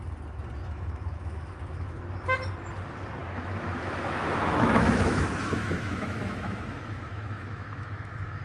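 A motor vehicle passing close by, its noise swelling to a peak about halfway through and then fading, with one short horn toot a couple of seconds before it goes by, over a steady low rumble.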